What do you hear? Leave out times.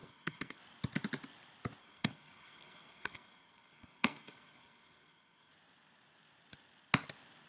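Computer keyboard typing.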